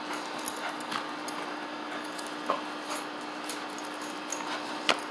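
A dog's tie-out chain and collar jingling in short, scattered clicks as it chases bubbles, the loudest a little after five seconds in, over the faint steady hum of a bubble-blower motor.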